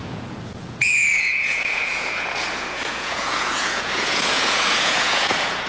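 Referee's whistle blown in one long, steady blast about half a second in, stopping play after a player is hit into the boards, over arena crowd noise that swells toward the end.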